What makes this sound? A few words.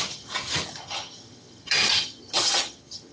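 pastry cutter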